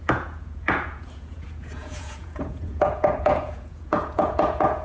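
Sharp taps of a paintbrush against something hard, flicking splatters of chalk paste onto a painted frame: two single taps, then a quick run of three and then four taps.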